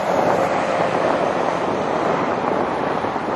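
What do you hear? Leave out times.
Highway traffic passing at speed, cars and a semi-trailer truck, with tyre and engine noise swelling and fading as vehicles go by and one pitch falling as a vehicle passes. Wind buffets the microphone.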